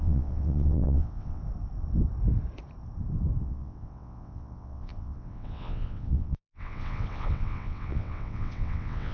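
Wind rumbling on the microphone, with light handling knocks and rustles. The sound cuts out completely for a moment about two-thirds of the way through.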